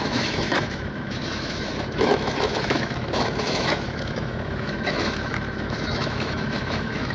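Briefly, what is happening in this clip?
Crushed ice scraping and crackling in a plastic cooler as fish are handled, in irregular flurries with a few sharp knocks, over a steady background rush.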